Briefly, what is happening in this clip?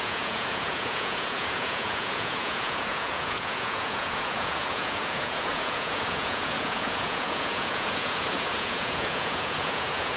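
Mountain stream pouring down a rocky waterfall.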